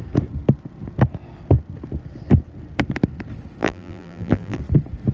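Footsteps and handheld-camera bumps while walking across a carpeted floor: a string of dull, irregular thumps, roughly one to two a second.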